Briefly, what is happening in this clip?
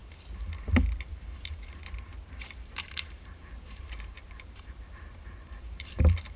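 Footsteps on dry leaf litter and undergrowth, with dull knocks and gear rattling on a body-worn camera as the wearer walks.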